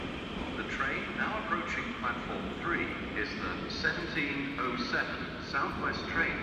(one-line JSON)
{"title": "Bournemouth train station, UK - Bournemouth train station", "date": "2012-10-11 17:09:00", "latitude": "50.73", "longitude": "-1.86", "altitude": "36", "timezone": "Europe/London"}